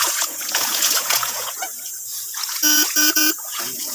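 Electric fish stunner giving three short, loud buzzes of steady pitch about three seconds in, after a stretch of soft rustling.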